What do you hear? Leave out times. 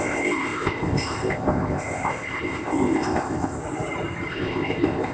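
Passenger train coaches running past on the rails: a steady rumble and rush of wheels on track, with a high hiss that comes and goes.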